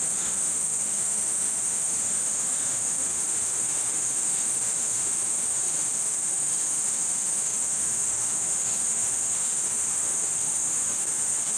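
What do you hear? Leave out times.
A steady, high-pitched insect drone from the trees and shrubbery runs without a break over a faint background hiss.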